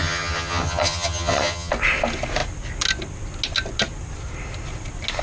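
Scattered light clicks and taps, irregular and a second or so apart, as a wrench and hand work at the alternator's wiring connector and 13 mm fasteners.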